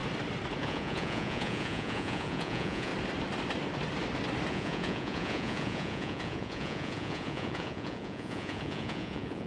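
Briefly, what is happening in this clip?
New York City Subway R142 train running along elevated steel track: steady wheel-and-rail noise with clacking over the rail joints.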